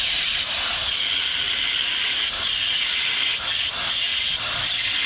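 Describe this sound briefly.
Corded electric angle grinder with a cutoff wheel cutting through the cast-metal casting ridge of a Nissan CD009 transmission's bellhousing.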